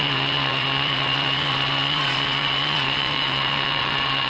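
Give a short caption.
Quadcopter motors and propellers running steadily in flight, a hum with a high whine above it whose pitch drifts slightly up and down as the throttle changes.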